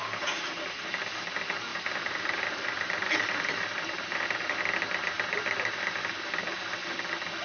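Desktop FDM 3D printer at work: its stepper motors buzz and chatter rapidly as the printhead moves back and forth laying down plastic, over a steady hum.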